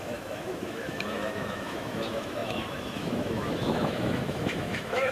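Horse cantering on sand footing, its hoofbeats muffled in a steady rumble of open-air background noise. A voice starts near the end.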